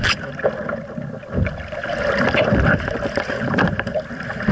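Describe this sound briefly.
Water rushing and splashing along the hull of an RS Aero sailing dinghy under way, with wind buffeting the deck-mounted microphone.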